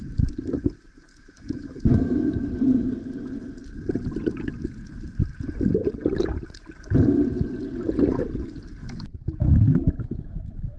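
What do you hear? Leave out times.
Muffled rushing and gurgling water heard through an underwater camera housing on a freedive, with irregular knocks and bumps.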